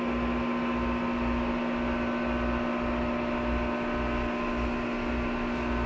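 Steady hum: one constant low tone with a ladder of overtones over a faint hiss, unchanging throughout.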